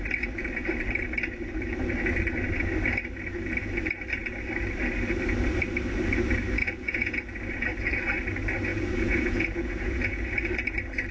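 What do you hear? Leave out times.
Vehicle engine running steadily under way at a fairly constant pitch, heard from on board, over a low rumble from the rough track.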